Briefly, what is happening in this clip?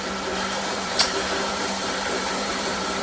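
Sous vide immersion circulator running in a toilet bowl of water: a steady hum of its motor and pump with water churning.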